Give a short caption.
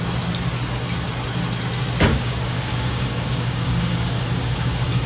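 A steady low machine hum of kitchen equipment, over the even sizzle of French fries bubbling in a commercial deep fryer's oil.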